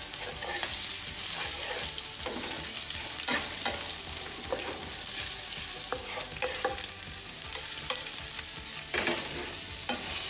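Stir-frying salted anchovies, shallots and chilies in a frying pan: a steady sizzle under the scraping of a wooden spatula, with irregular knocks of the spatula against the pan about once a second.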